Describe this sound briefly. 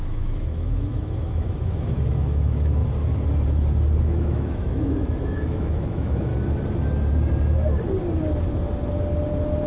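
Scania L94IB bus heard from inside the cabin while driving: the DC09 diesel engine's deep drone and the whine of its ZF Ecomat 5HP600 automatic gearbox.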